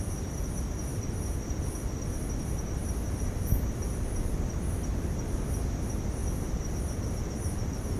Lagoinha do Leste, Florianópolis, Santa Catarina, Brazil - Camping Night Sound from Lagoinha do Leste beach
Right before a stormy night comes, I recorded this sound while layed down to sleep, it was calm and quiet.
recorded with a ZoomH1
Santa Catarina, Região Sul, Brasil, 4 April 2021